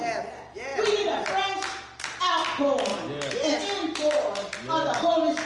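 Hand clapping, several claps a second from about half a second in, over voices speaking.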